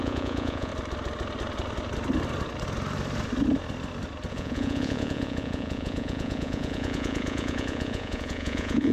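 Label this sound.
motorcycle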